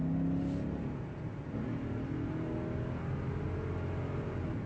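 Ford F-250 gasoline V8 accelerating hard at wide open throttle, heard from inside the cab: the revs climb, drop at an upshift about a second in, climb again, then ease off near the end. The engine pulls cleanly with no misfire, following a misfire monitor neutral profile correction.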